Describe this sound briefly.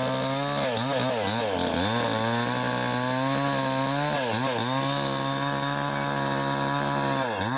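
Stihl-branded two-stroke chainsaw running at high speed, its engine note dipping sharply and recovering a few times.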